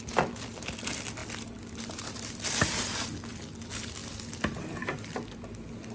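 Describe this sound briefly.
Clear plastic bag crinkling and rustling as a new replacement helmet visor is pulled out of it, with a few sharp clicks scattered through.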